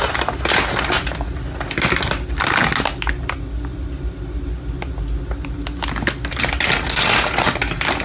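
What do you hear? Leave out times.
Plastic snack packets crinkling and rustling as they are handled and emptied, with nuts and seeds pouring into a plastic jar, in several spells separated by quieter pauses.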